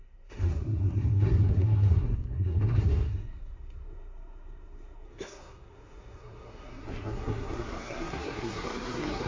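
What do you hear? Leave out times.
Interior running sound of a Seibu 2000 series electric train.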